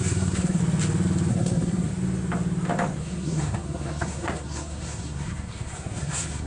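A small engine running steadily, slowly fading, with a few light clicks about three and four and a half seconds in.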